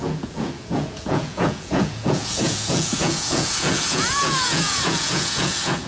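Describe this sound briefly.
Pannier tank steam locomotive with a steady hiss of steam while standing.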